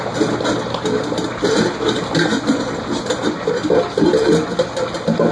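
A litter of puppies lapping milk from a shared metal bowl, with many short overlapping grunts and squeaks.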